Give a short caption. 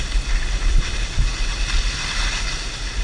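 Wind buffeting the microphone as a low rumble, over the hiss of skis sliding and scraping on snow, which swells now and then.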